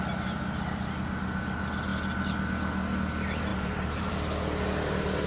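Scattered short chirps and calls of wetland birds over a steady low hum and a faint, constant high whine.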